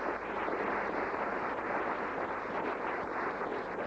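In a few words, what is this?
applause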